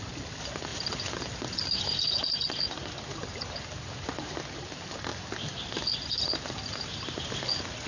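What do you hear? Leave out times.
Light rain: irregular drops tapping on leaves and the phone near the microphone over the steady rush of the river.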